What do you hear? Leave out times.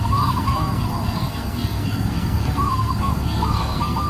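Birds calling outdoors.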